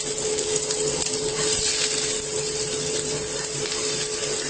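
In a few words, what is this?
frying food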